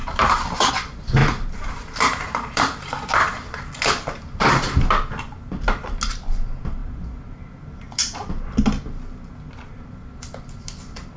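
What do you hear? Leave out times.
Hands opening a sealed cardboard hockey card box.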